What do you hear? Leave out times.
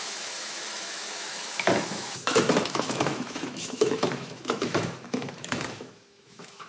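Kitchen faucet running into a sink of soapy water while glasses are rinsed under the stream, with a couple of light knocks.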